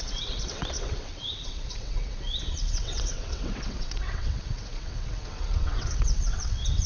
Tarnac, France - WLD 2014 GROIS CORBOU
stopping to listen to the common soundscape in the late afternoon of early spring… frogs, crows, birds, bumblebee, far away voices...